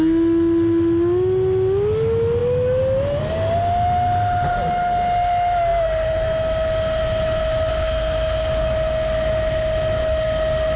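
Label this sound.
ducted fan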